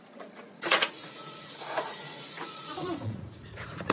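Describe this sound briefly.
Metal lathe turning a metal gear blank.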